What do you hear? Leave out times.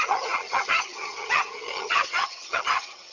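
Several dogs barking at a snake they have cornered and are attacking.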